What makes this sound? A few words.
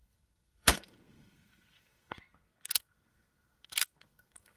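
rifle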